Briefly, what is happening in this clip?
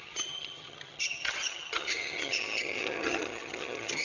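A badminton rally: sharp racket strikes on the shuttlecock and short, high squeaks of shoes on the court, several times.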